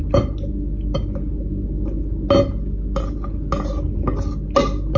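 A metal utensil clinking and scraping against a stainless steel saucepan as pasta is tipped out of it onto a plate. The clinks are sharp and irregular, with a short metallic ring, and come more often in the second half.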